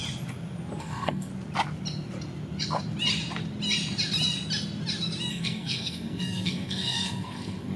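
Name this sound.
animal call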